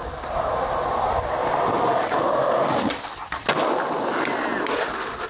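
Skateboard wheels rolling on asphalt, building in level, then a sharp pop just after three seconds in. The rolling briefly stops while the board is off the ground, then a loud crack of the board landing about half a second later, the loudest sound here. Rolling picks up again with a couple of lighter clicks before fading.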